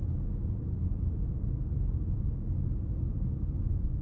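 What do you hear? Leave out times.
Steady low road and engine rumble inside the cabin of a moving car, with a few faint clicks.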